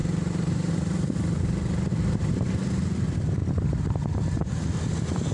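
Motorcycle engine running steadily while the bike rides along the road, with road noise.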